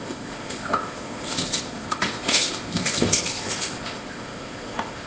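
Stainless steel puppy bowl clinking and rattling as Vizsla puppies eat from it and push it about: a scatter of short metallic clicks, busiest in the middle.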